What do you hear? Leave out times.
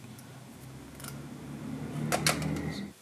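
A series of sharp clicks and knocks, about a dozen spread irregularly, from hard plastic items and packaging being handled.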